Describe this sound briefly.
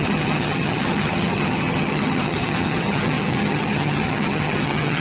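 Label die-cutting machine stamping labels at speed: a steady, fast rhythmic mechanical running with no pause.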